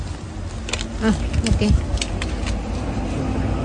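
Steady low outdoor rumble with a few sharp clicks and brief snatches of a voice around the middle.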